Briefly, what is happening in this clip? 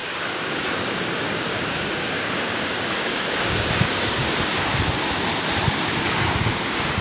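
Sea surf breaking and washing up a sandy beach.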